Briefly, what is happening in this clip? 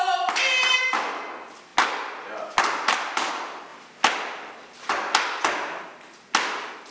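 Step routine: sharp hand claps and foot stomps on a hard floor in an irregular rhythm, each strike ringing on in a reverberant hall.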